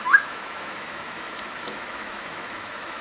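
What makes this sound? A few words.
whistle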